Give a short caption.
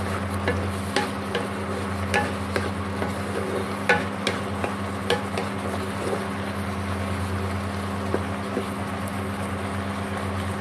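A wooden spatula stirring and scraping a thick curry of stink beans and shrimp around a nonstick wok, with scattered sharp taps of the spatula on the pan and the wet sauce sizzling gently. A steady low hum runs underneath.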